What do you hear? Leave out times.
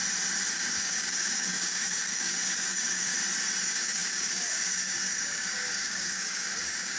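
Steam locomotive, the LNER Q6 0-8-0 No. 63395, letting off steam with a loud hiss.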